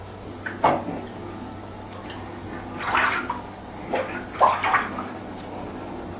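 Bathwater splashing in a tub as a baby is held and moves in it: brief splashes about a second in and again several times between three and five seconds in, over a steady low hum.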